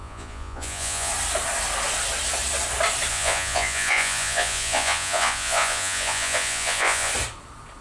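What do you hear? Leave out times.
A metal whisk and ladle clink and tap against a plastic container and a steel soup pot as a yogurt mixture is whisked, poured and stirred into hot soup.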